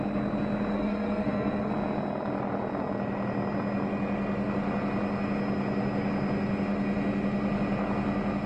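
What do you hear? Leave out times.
Helicopter in flight, heard from on board: a loud, steady drone of engine and rotor that holds unchanged throughout.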